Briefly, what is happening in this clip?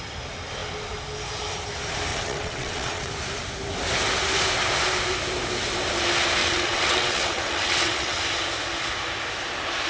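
KLM Airbus A330-200 jet airliner coming in to land.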